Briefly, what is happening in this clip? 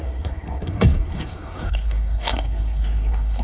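Irregular clicks, knocks and thunks of hands working on a car's interior plastic trim, the door panel and the dashboard speaker grille.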